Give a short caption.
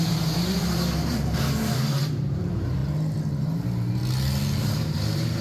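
Several enduro derby cars' engines running and revving together as they race laps, their pitches rising and falling continually as drivers accelerate and back off.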